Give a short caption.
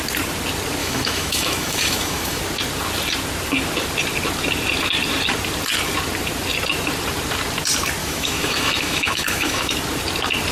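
A person chewing and biting mouthfuls of a cheesy buffalo chicken quesadilla: faint, irregular mouth clicks and smacks.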